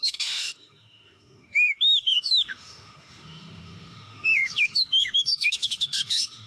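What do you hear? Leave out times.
Oriental magpie-robin singing.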